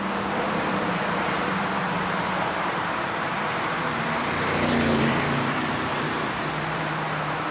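Street traffic noise, steady, swelling as a vehicle passes about five seconds in.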